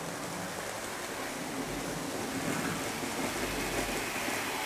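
HO-scale model train running on the layout's track, heard as a steady rushing noise with a slight swell now and then.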